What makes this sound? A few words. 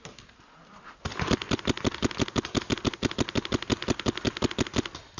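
paintball gun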